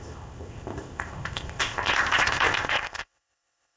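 Audience clapping: a few scattered claps about a second in build quickly into brisk applause, which cuts off suddenly near the end.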